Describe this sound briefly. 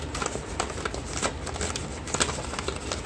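Paper banknotes rustling and crinkling as dollar bills are counted out by hand and slipped into a clear plastic binder pouch, with irregular crisp crackles and a few sharper snaps.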